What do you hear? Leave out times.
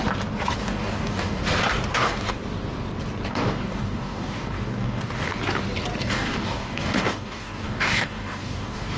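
Bottled iced coffee being stocked onto cooler shelves: frequent irregular clicks and knocks of bottles set down and slid into place, over a steady low hum.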